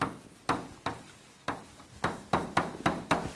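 Chalk striking and scraping on a blackboard while an equation is written: about a dozen sharp taps at an uneven pace, each dying away quickly.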